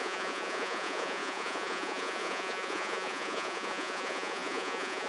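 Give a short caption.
Shallow river water rushing and splashing over rocks, a steady, even rush.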